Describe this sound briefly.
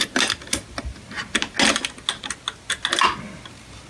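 Irregular small clicks and taps as the metal standoffs and copper work coil of an induction heater board are handled and knocked against the board and its finned heatsink.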